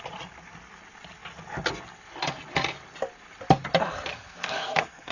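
Washing up in a small sink: a plastic bowl and a steel pot knock and clatter several times, with short splashes of water, over a faint sizzle of chicken frying in oil on the hob.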